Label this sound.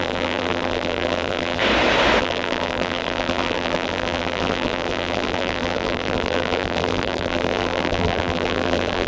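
surf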